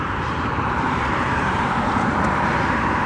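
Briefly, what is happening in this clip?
Steady road-traffic noise, trucks and cars passing, with a few faint clicks.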